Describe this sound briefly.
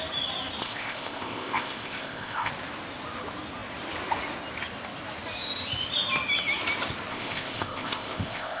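Outdoor ambience: a steady high-pitched insect drone.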